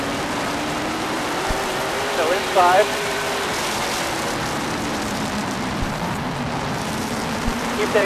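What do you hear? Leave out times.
Late model stock car's engine heard from inside the cockpit while lapping a short oval.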